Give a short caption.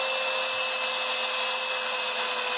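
Electric belt sander, clamped upside down, running steadily as a steel knife blade is ground against its belt: a continuous motor whine with a gritty grinding hiss. The whine dips slightly in pitch at times as the blade is pressed on and rises again when it is lifted.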